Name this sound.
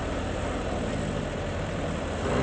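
tractor engine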